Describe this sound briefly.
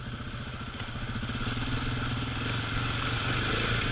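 KTM 690's single-cylinder four-stroke engine running under way, its note swelling and easing with the throttle.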